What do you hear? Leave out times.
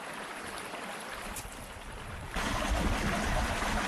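Shallow moorland stream running over rocks.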